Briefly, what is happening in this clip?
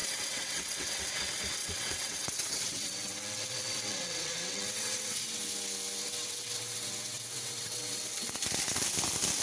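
Bissell PowerForce upright vacuum cleaner running on carpet, sucking up a loose mix of glitter, sequins and beads that rattle and crackle up into its clear dust bin over a steady motor whine.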